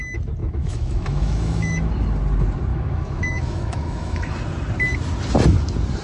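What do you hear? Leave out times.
Keys jingling.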